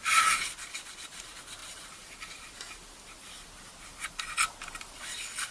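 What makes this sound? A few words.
scraping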